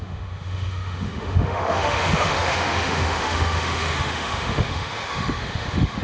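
A multi-car local train passing close by on the main line, its rushing wheel-and-track noise swelling about one and a half seconds in and then fading as it runs away. Low gusts of wind buffet the microphone throughout.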